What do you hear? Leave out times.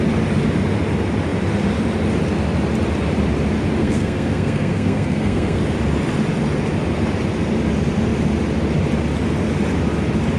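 Steady rushing noise of wind and choppy harbor water, with a low droning hum underneath.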